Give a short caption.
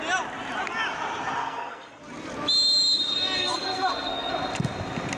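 Footballers shouting and calling to one another on the pitch, with no crowd noise behind them.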